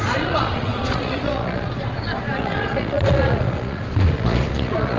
Rome, Trastevere district, San Cosimato square - soccer leisure time
a few teenagers kicking a soccer ball, which slams against metal vegetable stalls. two guys behind me talking about another guy doing bmx tricks on the square. many people relaxing and talking on the square.
Rome, Italy, 31 August 2014, ~17:00